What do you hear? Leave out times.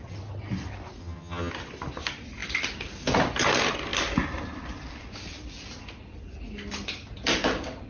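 Felt-tip markers scratching over paper in short strokes.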